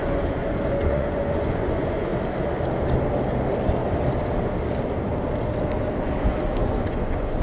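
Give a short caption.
Wind rushing over an action camera's microphone while cycling along a road, with steady road and traffic noise.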